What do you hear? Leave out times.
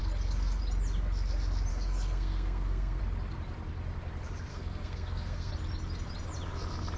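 A boat's engine running steadily as a low hum.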